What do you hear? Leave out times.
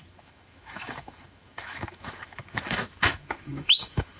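A lovebird's short, high chirps and quick rising squeaks.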